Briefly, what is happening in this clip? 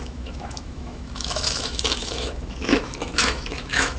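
Close-miked eating sounds: spicy stir-fried instant noodles slurped in several long, hissing pulls, with wet chewing and sticky clicks from the sauce-coated food.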